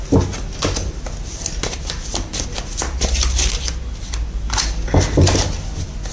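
Tarot cards being shuffled and handled: a run of quick, irregular light flicks and riffles, with a couple of louder slaps of cards on the deck or table, one just after the start and two about five seconds in.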